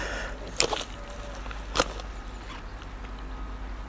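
Fishing tackle being handled at the landing net: two sharp clicks about a second apart, over low steady outdoor background noise.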